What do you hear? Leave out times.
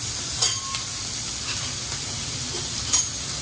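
Noodles, squid and cabbage sizzling on a hot teppanyaki griddle, with metal spatulas tapping and scraping against the plate.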